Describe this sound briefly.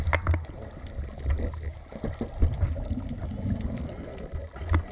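Muffled underwater sound from a diver's camera housing: a low, uneven rumble with gurgling bubbles from a scuba diver's exhalations and scattered small clicks.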